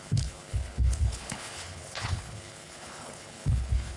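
Dull knocks and thumps as decorated glass bottle pumpkins are set down and shifted on a wooden slice board: one just after the start, a cluster around a second in, and another near the end. A faint steady hum runs underneath.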